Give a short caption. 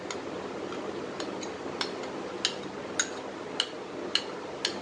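Spoon clinking against a bowl while scooping cream out into a mixer jar.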